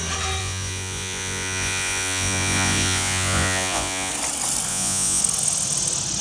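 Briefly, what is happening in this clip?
Blade 360 CFX electric RC helicopter: rotor thrum and motor whine as it hovers low and sets down.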